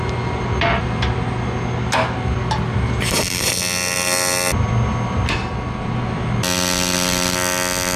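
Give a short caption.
AC TIG welding arc buzzing steadily while aluminium is welded.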